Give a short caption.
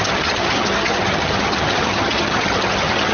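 Rain falling steadily on a concrete rooftop: an even hiss dotted with many sharp ticks of individual drops striking.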